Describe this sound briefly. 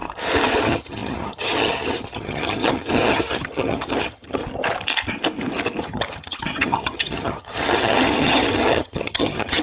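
Close-up eating sounds from a bowl of spicy ramyeon noodles: several noisy slurps.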